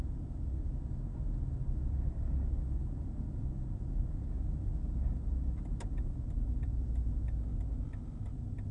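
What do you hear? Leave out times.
Low, steady road and engine rumble heard from inside a slowly driving car's cabin.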